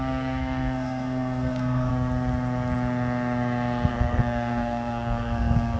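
Federal Signal STH-10A fire siren sounding its daily 6 PM time signal: a steady, distant wail with a rich stack of tones, sinking slowly in pitch. Low rumbling noise picks up near the end.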